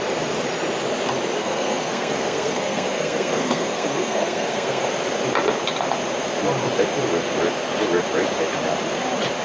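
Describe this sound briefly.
Jetboil gas stove burner running with a steady hiss as water heats.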